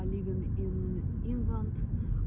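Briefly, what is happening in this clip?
Steady low rumble of a car driving along a street, heard from inside the cabin: engine and tyre noise.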